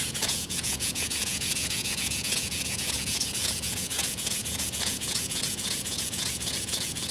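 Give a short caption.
Sandpaper rubbed briskly back and forth over the steel blade face of a Victorinox chef's knife, polishing out sharpening scratches: a steady scratchy hiss.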